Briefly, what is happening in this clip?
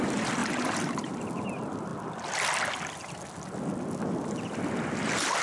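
Small sea waves lapping at the shoreline.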